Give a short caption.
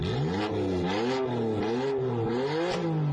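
BMW M4's twin-turbo straight-six through an Armytrix valved exhaust, revved over and over: a few long sweeps up and down and many quick blips, with sharp crackles as the revs drop.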